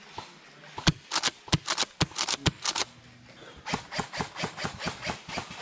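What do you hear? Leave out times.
Airsoft gunfire.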